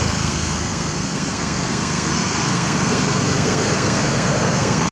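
Steady rushing outdoor background noise with no distinct call or voice, cutting off abruptly near the end.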